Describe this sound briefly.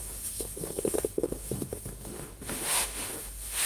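Hands squeezing and crumbling clumps of homemade fake snow made from bicarbonate of soda and white hair conditioner: soft, uneven crunching and crackling as the clumps break apart.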